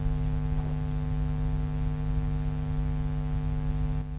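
Steady low electrical hum, which drops in level about three and a half seconds in. Near the end the Parapulser magnetic pulser starts pulsing on its Schumann-frequency setting: two sharp clicks, the first of a regular train.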